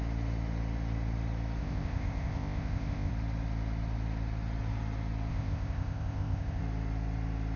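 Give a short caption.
Perkins diesel engine of a Tarpan 239D pickup running at steady cruising revs, heard from inside the cab: a loud, steady drone that holds one even pitch.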